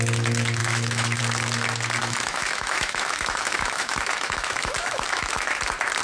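Studio audience applauding, with many hands clapping. The band's final held chord rings under the applause and stops about two and a half seconds in.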